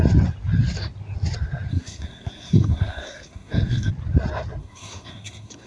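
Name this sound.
footsteps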